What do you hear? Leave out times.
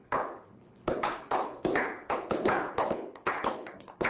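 A small group clapping.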